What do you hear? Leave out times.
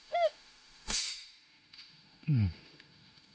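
Spotted doves cooing in repeated short phrases, in two bouts.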